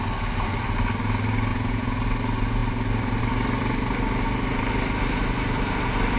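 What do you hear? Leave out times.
ATV engine running steadily while riding a gravel trail, its pitch shifting slightly with speed.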